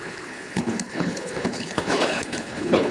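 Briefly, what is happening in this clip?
Water boiling in a small pan.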